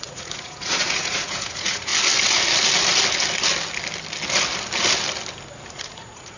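Thin clear plastic bag crinkling and rustling in hand, in several irregular bursts that fade toward the end.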